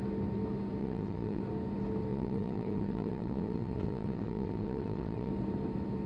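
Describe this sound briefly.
Airbus A320's jet engines running at low power, heard from inside the cabin as the airliner taxis slowly.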